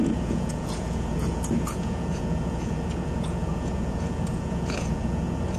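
Close chewing of crunchy raw vegetables: faint, irregular crunches and small clicks over a low steady hum.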